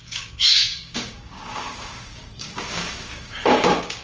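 Metal bars and joints of an Easy Dryer Deluxe three-tier fold-away heated clothes-drying rack knocking and scraping as it is unfolded and handled: a series of separate knocks and scrapes, the loudest near the end.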